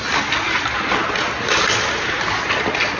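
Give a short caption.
Ice hockey shooting practice: sharp cracks of sticks striking pucks and pucks hitting the boards and net, each ringing on through the rink, over the scrape of skate blades on the ice.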